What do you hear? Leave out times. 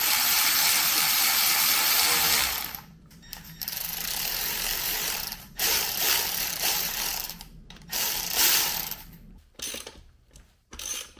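A ratchet wrench worked in several bursts of rapid clicking.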